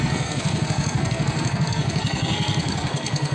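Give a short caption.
A vehicle's engine running steadily while riding along the road, a low steady drone with two brief surges of noise.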